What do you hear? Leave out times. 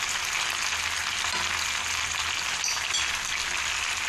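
Prawns in buttery tomato sauce sizzling in a wok as a wooden spatula stirs them, with scattered light clicks and knocks of the spatula against the pan.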